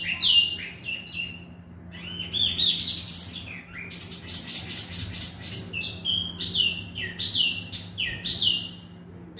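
Male wambi mini (tieumi) songbird singing vigorously in its cage. It gives loud whistled notes, each sliding down in pitch, in quick repeated phrases, with short pauses about one and a half seconds in and near the end.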